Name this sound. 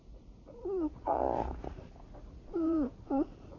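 dog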